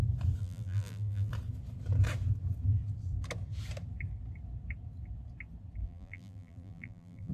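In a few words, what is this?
car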